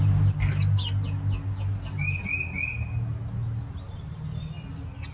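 Songbirds chirping: quick high notes about half a second in and again near the end, and a run of three short chirps in the middle, over a steady low rumble.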